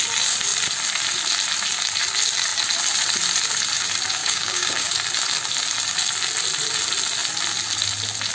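Hot oil sizzling steadily in a kadhai around spinach paste just added on top of spluttering cumin seeds and ginger.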